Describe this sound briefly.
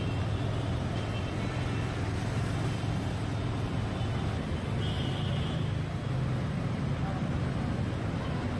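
Steady city road traffic noise from cars and motorbikes.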